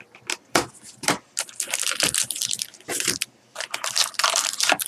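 A foil trading-card pack wrapper being torn open and crinkled, with a few sharp clicks as the pack and cards are handled on the table.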